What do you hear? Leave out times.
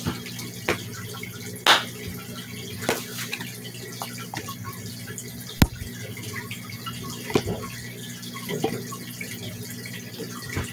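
Scattered sharp clicks and knocks at irregular intervals.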